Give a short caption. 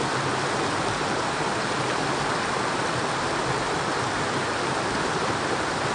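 Shallow mountain stream running steadily over a gravel bed.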